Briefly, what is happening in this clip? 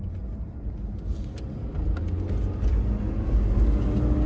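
Car engine heard from inside the cabin over a steady low rumble.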